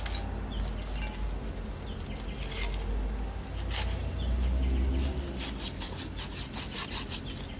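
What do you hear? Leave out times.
Knife cutting and tearing dry straw and roots tangled around the shaft of a tractor rotary tiller, with scattered sharp clicks of metal against the steel tiller blades.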